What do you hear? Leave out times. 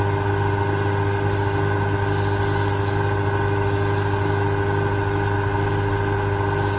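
Jewelry lathe's electric motor running with a steady hum while a cutting tool turns a concave radius into a gold ring held in a brass collet.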